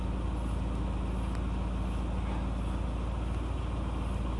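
Engine idling steadily, with faint short scraping strokes about every three-quarters of a second from a wire-toothed battery post cleaner being twisted on a battery post.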